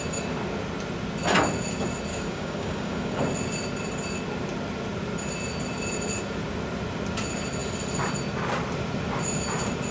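Steady low mechanical hum of a railyard turntable carrying a passenger rail car, with a faint high whine cutting in and out. A metallic clank comes about one and a half seconds in, and the turntable starts turning the car near the end.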